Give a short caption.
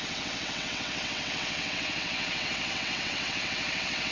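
Band sawmill running steadily, its motor and blade giving a continuous machine drone with a dense hiss, without a break.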